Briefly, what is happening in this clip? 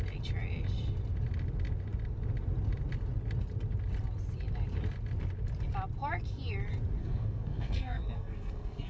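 Steady low rumble inside a moving car's cabin, from the engine and tyres on the road.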